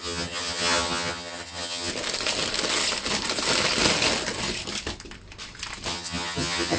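Thin clear plastic packaging crinkling and rustling as hands pull it open and off a bundle of small bead bags, with a short lull near the end.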